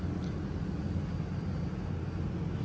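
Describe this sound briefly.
A steady low machine hum.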